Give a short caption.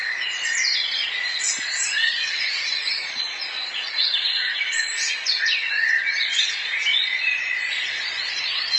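A forest chorus of many songbirds singing and chirping at once, with their calls overlapping continuously.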